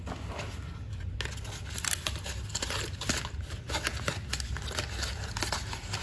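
Cardboard toy box and clear plastic packaging being handled and opened: a continuous run of small crinkles and clicks as the tray holding a diecast truck is pulled out.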